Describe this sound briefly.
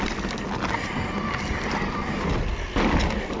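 Mountain bike being ridden over a rough trail: tyres rolling on uneven ground, with frequent knocks and rattles from the bike.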